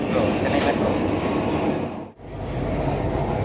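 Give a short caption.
Metro train running, heard from inside the carriage: a steady rumble of wheels and motors on the track.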